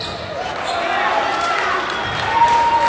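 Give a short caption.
Basketball game crowd in a school gym: spectators talking and calling out over the thud of a basketball bouncing on the hardwood floor.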